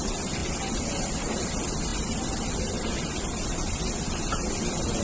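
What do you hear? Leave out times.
Steady rushing noise of running machinery, with a strong hiss and no rhythm or tone.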